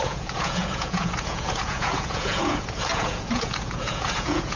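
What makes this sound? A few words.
footsteps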